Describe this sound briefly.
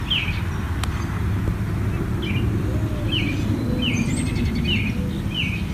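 Birds chirping.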